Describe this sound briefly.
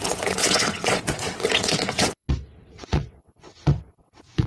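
Hands pressing, poking and kneading slime: dense sticky crackling and popping.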